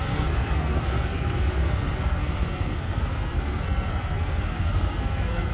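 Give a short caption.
Road traffic at a roundabout: cars and motorcycles passing steadily, a continuous rumble of engines and tyres.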